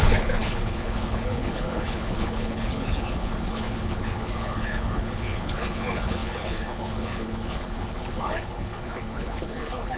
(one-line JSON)
{"title": "Agn s at work Grand Sablon RadioFreeRobots", "latitude": "45.20", "longitude": "5.75", "altitude": "218", "timezone": "GMT+1"}